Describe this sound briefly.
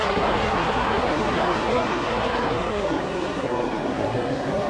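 Surf washing onto a beach in a steady rush, with wind buffeting the microphone.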